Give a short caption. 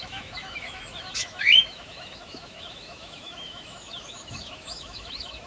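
Caged pet parrots chattering and chirping continuously, many small overlapping tweets.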